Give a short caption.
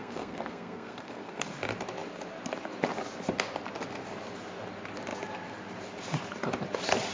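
Paper sleeve and cardboard box being handled and pulled at: card and paper rubbing, scraping and rustling with scattered sharp ticks.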